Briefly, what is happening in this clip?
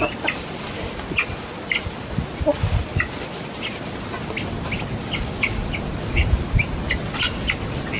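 Backyard hens clucking, with scattered short ticks and rustles around them.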